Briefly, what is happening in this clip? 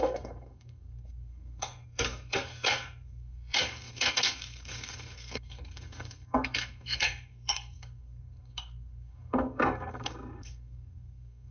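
Kitchen handling sounds while making a chocolate-spread sandwich: a string of sharp clinks and knocks of a spoon, a glass jar and a plate on a stone countertop, with short rustles of a plastic bread bag.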